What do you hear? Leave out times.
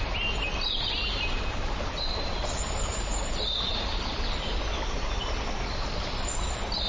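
Birds chirping: many short, high calls, one after another, over a steady low outdoor background noise.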